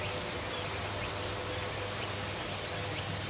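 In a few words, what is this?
insects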